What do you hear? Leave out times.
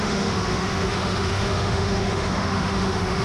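DJI Phantom 2 quadcopter's electric motors and propellers in flight, heard from the camera mounted on the drone itself: a steady buzzing hum of several pitches that waver a little as it manoeuvres, over a rush of air noise.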